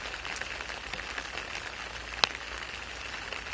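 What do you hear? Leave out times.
Steady rain falling on wet asphalt pavement: a continuous even patter and hiss of drops.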